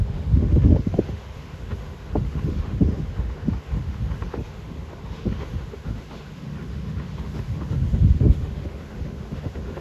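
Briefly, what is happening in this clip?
Gusty wind buffeting the microphone.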